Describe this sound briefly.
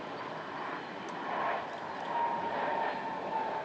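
Embraer regional jet landing: a faint, steady jet hum.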